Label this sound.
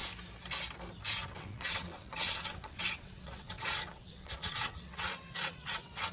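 ratchet wrench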